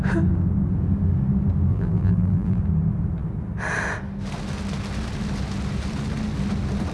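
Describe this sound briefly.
A low steady drone.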